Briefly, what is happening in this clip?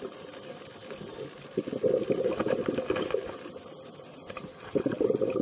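Scuba diver's exhaled bubbles rushing out of the regulator, recorded underwater.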